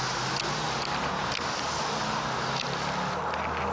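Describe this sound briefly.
Steady traffic noise from a nearby road, with a few sharp clicks scattered through it.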